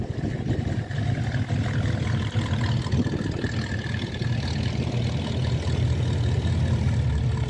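Engine of a Chevrolet 3100 pickup running steadily at low speed as it drives slowly past, with a later Chevrolet pickup following close behind.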